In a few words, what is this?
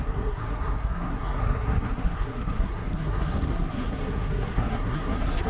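van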